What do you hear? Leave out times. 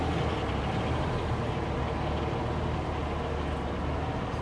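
Takeuchi TB216 hybrid mini excavator running steadily with a low hum while its hydraulics swing and lift the boom.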